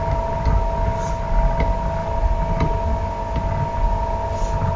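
Steady background noise of the recording: a constant two-tone whine over a low rumble, with a few faint clicks and two brief high hisses.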